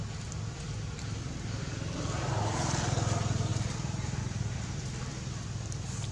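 Steady low engine rumble of road traffic, swelling about two to four seconds in as a vehicle passes close.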